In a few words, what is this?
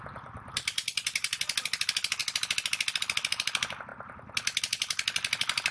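insect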